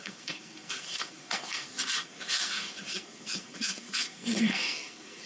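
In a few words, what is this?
cardboard rubbing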